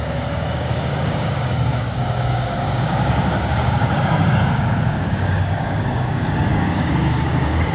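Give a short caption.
Diesel tractor-trailer leachate tanker pulling out and driving past.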